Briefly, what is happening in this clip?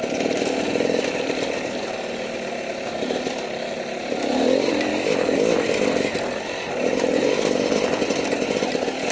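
Dirt bike engine riding single track, its revs rising and falling with the throttle in repeated surges.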